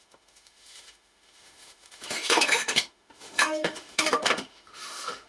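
Metal camping pots and pans clanking together as they are handled, a nested lid-pan lifted off a pot: a run of knocks about two seconds in, then two more, each with a short metallic ring.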